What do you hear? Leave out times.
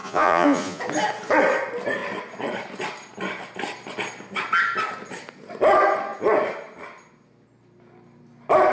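A dog barking over and over in rapid, drawn-out barks.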